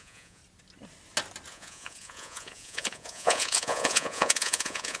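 Paper fast-food bag crinkling as it is folded and handled in the hands, a dense crackle from about three seconds in, after a few soft crunches of chewing.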